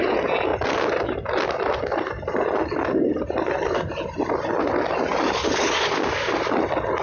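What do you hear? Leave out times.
Wind buffeting the phone's microphone on a moving motorcycle, with road and riding noise underneath: an uneven, gusting rush with frequent small knocks and dropouts.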